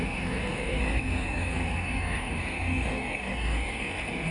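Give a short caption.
Van's RV-7 light aircraft's piston engine and propeller at takeoff power, heard from under the wing.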